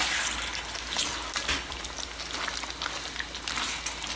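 A spatula stirring chunks of chicken and bottle gourd through thick curry in a wok over a low sizzle, with soft squelching and a few light clicks against the pan in the first couple of seconds.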